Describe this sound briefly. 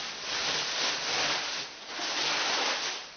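Bubble wrap and packing tape being pulled and crumpled off a wooden subwoofer box: continuous loud crinkling and rustling of plastic, with a few knocks as the box is handled.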